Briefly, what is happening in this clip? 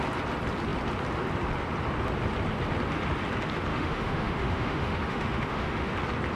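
Steady rain: an even hiss of rain falling on a surface, with a few sharper drop ticks scattered through it.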